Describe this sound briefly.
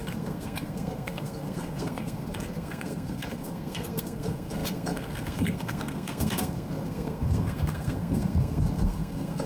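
Computer keyboard being typed on: scattered key clicks over a steady low hum.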